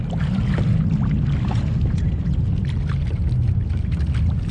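Water splashing and dripping as a coho salmon is scooped into a landing net at the side of a kayak, mostly in the first couple of seconds, with scattered smaller splashes after. A steady low rumble of wind on the microphone runs under it.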